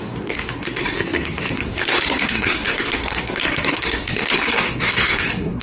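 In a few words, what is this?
plastic bag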